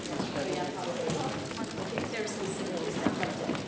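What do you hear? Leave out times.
Many voices talking at once: crowd chatter as people mingle and congratulate one another.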